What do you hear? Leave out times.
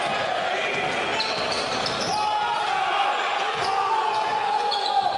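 Basketball game in a gym: players' and crowd's voices and shouts with a ball bouncing.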